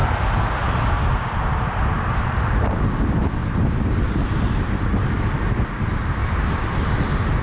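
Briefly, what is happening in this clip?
Steady road and wind noise from a moving vehicle driving through traffic, a heavy low rumble throughout.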